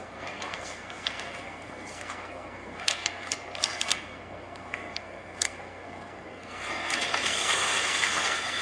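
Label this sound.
drill mixer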